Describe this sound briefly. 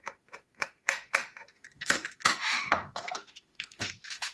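Plastic toy-train parts being handled and fitted together: scattered clicks, rattles and scrapes as the Thomas body shell is pushed onto the motorised chassis.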